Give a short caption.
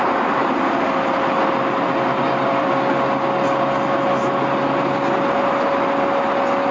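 Steady hum of a stationary electric commuter train's equipment at a station.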